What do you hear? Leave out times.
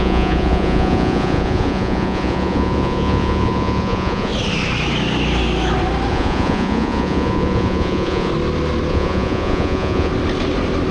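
Go-kart driven hard around a track, heard from on board: its motor's pitch rises and falls with speed through the corners.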